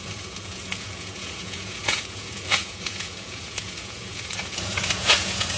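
Mandarin fish fillet sizzling in a hot nonstick frying pan, cooked without oil: a steady hiss broken by a few sharp pops, growing a little louder near the end.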